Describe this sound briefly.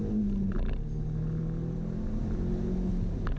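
Audi S3 (8L) 1.8-litre turbocharged four-cylinder engine heard from inside the cabin while driving, over low road rumble. The engine note rises and drops in pitch a few times.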